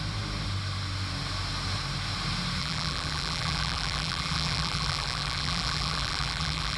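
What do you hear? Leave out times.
Van's RV-7 light aircraft's piston engine and propeller droning steadily, mixed with wind rush, picked up by a GoPro mounted on the tail during the final approach and landing.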